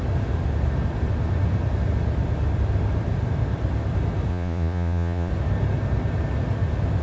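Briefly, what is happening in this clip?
Tugboat engine idling: a steady low rumble that holds even throughout.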